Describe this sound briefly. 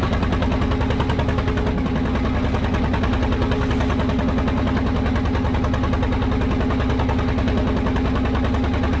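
Small wooden fishing boat's engine running steadily while the boat is under way, a constant drone with a fast, even beat.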